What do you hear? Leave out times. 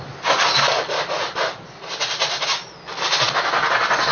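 A paintbrush rubbing and scraping oil paint on a wooden palette as it mixes colour.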